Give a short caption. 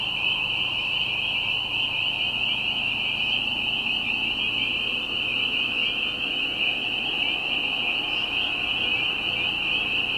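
Spring peepers calling in a dense, unbroken chorus of high-pitched peeps that overlap into a steady shrill wall of sound.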